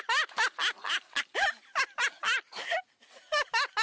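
Loud, high-pitched laughter in rapid repeated bursts, about four a second, with a brief break about three seconds in.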